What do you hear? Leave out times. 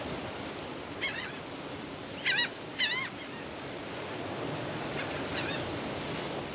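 Steady rush of sea waves against a rocky shore, with short bird calls over it.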